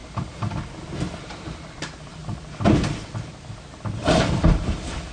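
Clothes being grabbed and shuffled about on a bed, with rustling and scattered light knocks, and a sharp thump near the end.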